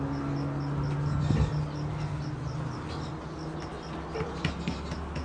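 An insect chirping steadily, about four short high chirps a second. A low steady buzz fades out about halfway through. Faint taps and pats from hands pressing dough flat on a metal sheet come in the second half.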